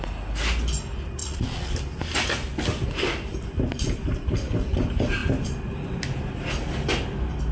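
Handling noises as butcher's string is drawn and tied around a leg of lamb: scattered soft rubs and light clicks of string, hands and meat on the cutting board, with a low rumble near the start and again near the end.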